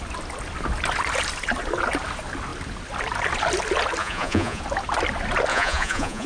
Canoeing around midsommar on a swedish lake, Olympus LS-14
Västra Götalands län, Sverige